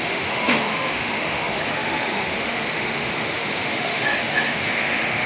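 Steady rush of a swollen, muddy river in flood, an even roar of fast-moving water. Two short knocks, one at the start and one about half a second in.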